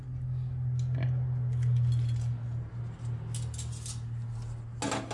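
Grilled prawns being moved from a foil-lined tray onto a plate with utensils: light clicks and clinks, then two sharp clacks near the end, over a low steady hum.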